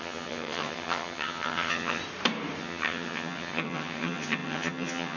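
Metal clinks and knocks as steel axle shafts are pushed into a differential's side gears: a string of sharp strikes, some with a brief metallic ring.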